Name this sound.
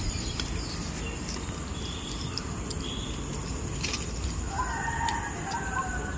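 rooster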